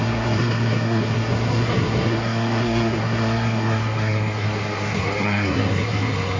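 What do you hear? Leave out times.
Electric motor and propeller of an RC model biplane (a Dynam Waco), heard from a camera on board: a loud, steady drone mixed with the rush of air.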